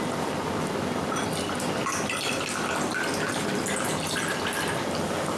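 Cold water poured from a glass tumbler into a glass bowl of cornflour: faint dripping and small splashes, starting about two seconds in.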